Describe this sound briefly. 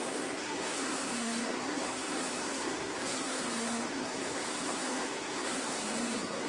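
UV flatbed printer running.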